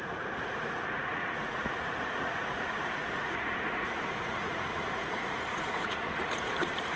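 Steady rush of fast-flowing water tumbling over rocks, a stream cascade or waterfall, with a few faint ticks near the end.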